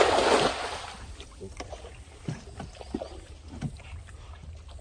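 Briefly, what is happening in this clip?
Water splashing and sloshing around a canoe.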